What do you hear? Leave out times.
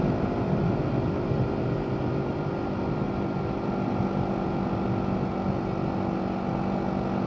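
BMW G 310 R's 313 cc single-cylinder engine through its stock exhaust, heard from the rider's seat. It pulls up through the revs.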